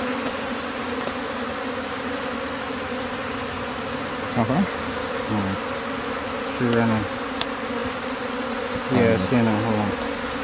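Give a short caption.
Steady, dense buzzing of a mass of Africanised honey bees as their colony is disturbed. A few short, louder sounds rise above the hum now and then.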